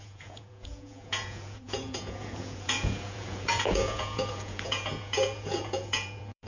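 Stainless steel utensils, plates and cylindrical canisters, clinking and clattering as a child handles them and stacks one canister on another: a run of irregular metallic clinks, loudest about halfway through.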